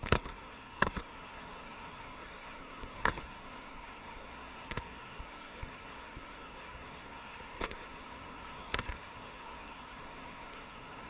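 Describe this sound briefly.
A steady faint electrical hum in a small room.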